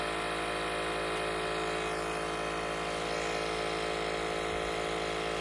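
Milwaukee cordless air pump running steadily with an even motor hum, pumping air into a Tesla Model S air suspension at about 120 PSI, close to the most this pump will give.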